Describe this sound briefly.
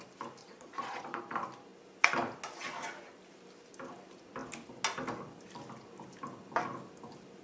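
Black plastic spatula stirring a chunky tomato and spinach sauce in a skillet, scraping and knocking against the pan at irregular moments.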